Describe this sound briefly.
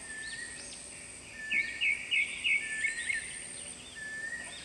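Rainforest birds calling in about five bouts of rapid chirps, over a steady high-pitched whine.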